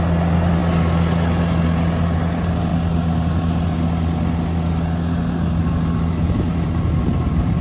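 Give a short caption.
Kubota DC70 rice combine harvester's diesel engine running steadily with a low hum while harvesting, slowly growing fainter as the machine moves away.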